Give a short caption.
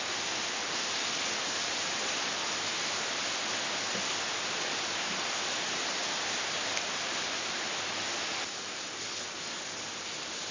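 Steady, even rushing hiss with no distinct events.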